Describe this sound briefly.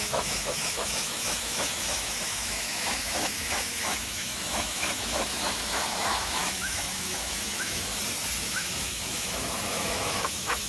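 Pressure washer jet spraying water onto a car's bonnet.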